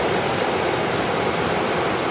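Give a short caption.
Steady wash of breaking ocean surf and whitewater.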